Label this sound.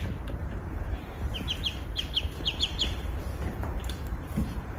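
duckling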